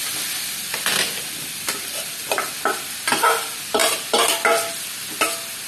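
Perforated steel ladle stirring and scraping a dry stir-fry in an aluminium kadai, and scraping the last of the mix out of a steel bowl, over a soft sizzle of frying. The clinks and scrapes come as a run of sharp knocks, busiest and most ringing around the middle, with another loud clink at the very end.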